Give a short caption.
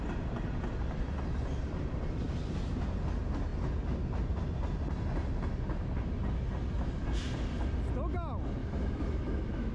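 Freight train cars rolling past close by: a steady rumble and clatter of steel wheels on the rails. Brief wavering wheel squeals come through now and then.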